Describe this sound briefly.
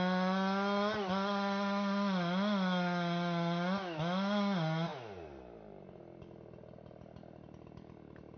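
Husqvarna 375 XP two-stroke chainsaw with a 28-inch bar cutting spruce at full throttle, its pitch dipping under load.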